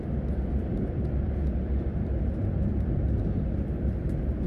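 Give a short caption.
A bus's engine and road noise heard from inside the cabin while cruising on a highway: a steady, loud low drone.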